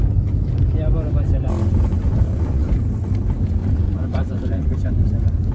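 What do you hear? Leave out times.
A car driving on a dirt road, heard from inside the cabin: a steady low rumble of engine and tyre noise that runs on without a break.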